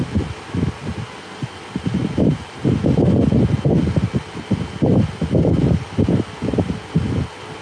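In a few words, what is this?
clay modelling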